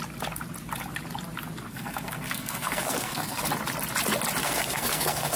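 Soapy water sloshing and splashing in a plastic basin as a hand scrubs a toy underwater, the splashing getting busier and louder about halfway through.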